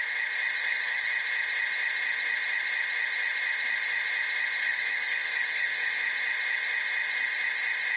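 Radio-controlled Bruder CAT D5G toy bulldozer running with a steady, even, fairly high-pitched sound and no low rumble.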